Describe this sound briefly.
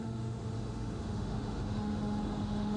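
Cabin noise of a Boeing 717 landing, its rear-mounted Rolls-Royce BR715 engines running with a steady low hum and a faint high whine that slowly rises and falls.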